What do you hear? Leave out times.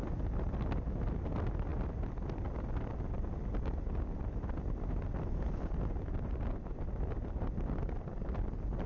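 Steady wind rushing over the microphone of a moving motorcycle, with vehicle road noise beneath.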